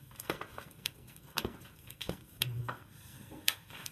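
Irregular sharp clicks and taps of sleeved trading cards being handled and laid down on a tabletop playmat, with a short low hum a little past the middle.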